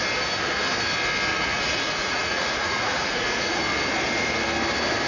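Steady drone of an electric train with several even, high whining tones, growing slightly louder near the end as a vintage F1 'Red Rattler' electric train rolls slowly in along the platform.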